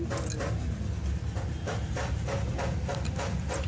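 An engine running at idle: a steady low rumble with a regular tick about three times a second.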